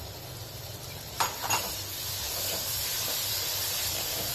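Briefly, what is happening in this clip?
A metal spoon clinks again and again against a small bowl and the pot as ginger-garlic paste is scraped into frying onions and tomatoes.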